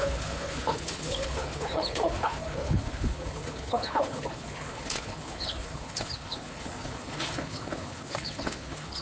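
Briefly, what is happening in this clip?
Chickens clucking softly while they feed.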